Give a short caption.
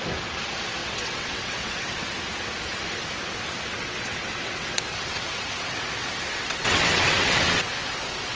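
Heavy rain pouring down steadily, a dense hiss with scattered sharp drip ticks.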